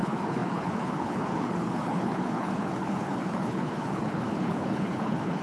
Avro Way
Cars, tree leafs